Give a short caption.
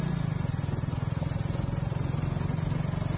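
Suzuki Raider 150 Fi's single-cylinder four-stroke engine running while the motorcycle is ridden along.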